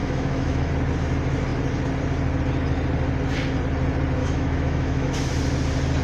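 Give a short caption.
Cabin drone of a city bus's engine running steadily, heard from inside among the seats.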